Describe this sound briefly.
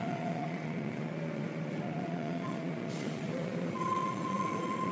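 Automatic car wash tunnel running: a steady, loud wash of water spray and motor-driven cloth curtains and brushes slapping over a car.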